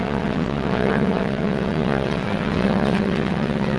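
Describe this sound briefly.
Stearman biplane's radial engine and propeller running with a steady drone as it circles.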